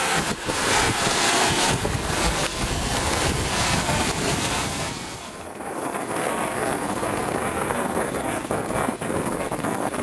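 Strong wind buffeting the camera microphone in gusts, over waves breaking on a rocky shore. The level dips briefly about halfway through, then the wind goes on with less hiss.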